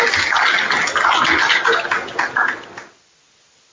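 Room noise in a small event space: scattered clicks and knocks with faint voices in the background. It cuts off abruptly to silence about three seconds in.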